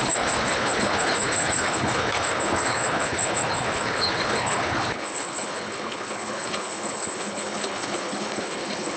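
HO scale model trains running on the layout: a steady faint buzz of small electric motors and wheels on track, with one sharp click about two seconds in. The sound drops and thins a little over four and a half seconds in.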